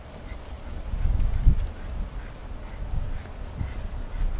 The Glebe, Ottawa, ON, Canada - Walking by a Construction Zone
Recorded with an H5 portable microphone by four cement mixing trucks in a residential are. It was an extremely windy day, so it wasn't optimal conditions for recording.
24 October 2016